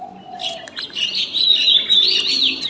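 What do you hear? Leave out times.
Zebra doves calling.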